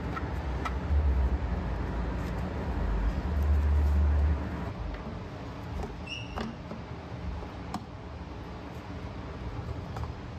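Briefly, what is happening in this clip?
Rubber and plastic engine intake parts being handled and pushed into place.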